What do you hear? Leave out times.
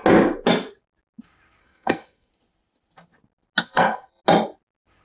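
Steel parts of a Thompson 1928 submachine gun's trigger frame clicking and clacking sharply as they are handled and fitted.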